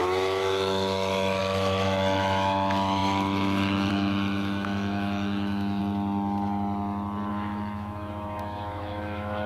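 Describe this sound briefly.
Engine and propeller of a 35% scale Aeroworks Extra 260 radio-controlled aerobatic plane in flight. The pitch swings up and down as the throttle is worked.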